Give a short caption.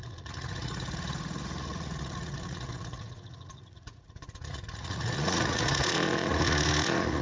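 A 1987 Chevy Scottsdale pickup's engine, run for the first time in a while, revved up and down over and over.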